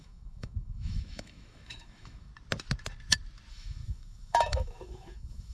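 Metal camping pot and lid clinking: a series of light clicks and knocks, then a brief ringing clank about four and a half seconds in as the lid is set onto the pot, over a low rumble.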